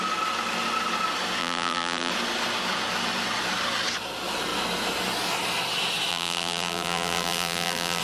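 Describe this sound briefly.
Bandsaw resawing a pine board on edge: steady machine noise from the running saw, with a thin high whine from the blade in the cut that comes and goes.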